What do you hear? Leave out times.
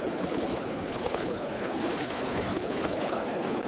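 Aerial fireworks in a professional display.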